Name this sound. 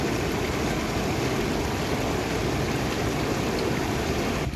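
floodwater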